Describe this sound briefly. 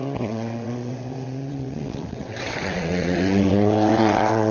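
Ford Fiesta Rally3's turbocharged 1.5-litre three-cylinder engine pulling hard through tight bends, revving up and dropping back at each gear change as the car comes past, over several separate passes.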